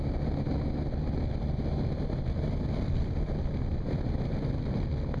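Motorcycle cruising at steady highway speed: a constant engine drone under heavy wind rush on the microphone.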